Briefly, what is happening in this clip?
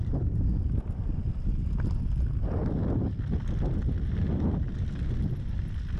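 Wind rushing and buffeting over a helmet-mounted camera's microphone as a mountain bike descends a dirt singletrack, with the tyres rolling over dirt and rocks and scattered short clicks and rattles from the bike.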